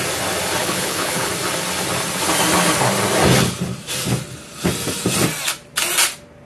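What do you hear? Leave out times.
DeWalt cordless drill with a hole saw cutting through a plastic tote lid.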